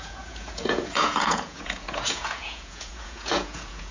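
Clinks and knocks as a small metal tin and a soldering iron are handled on a wooden workbench: a quick cluster of sharp clinks about a second in, and one more knock near the end.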